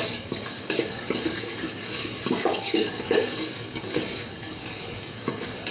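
Whole spices and cashews sizzling in hot oil in a stainless steel pan while a spatula stirs them, scraping and clicking against the metal in irregular strokes.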